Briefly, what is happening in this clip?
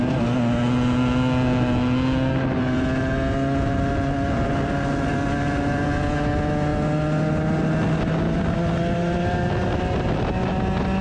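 100cc go-kart engine heard from onboard with wind rush.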